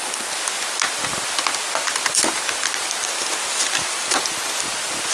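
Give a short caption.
Scattered sharp clicks and taps of hard plastic as a smartphone's plastic body and back cover are handled, with a few light rustles, over a steady faint hiss.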